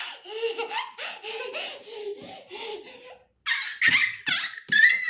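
Young child laughing and giggling in short bursts, breaking into a high-pitched squeal near the end.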